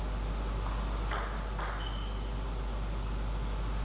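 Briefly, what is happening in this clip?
Celluloid-type table tennis ball clicking off bats and table in a few short clusters.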